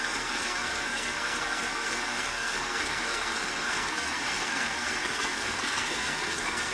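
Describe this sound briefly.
Electric stand mixer running steadily at a raised speed, its motor and beater whirring as they beat cream cheese and sugar in a stainless steel bowl.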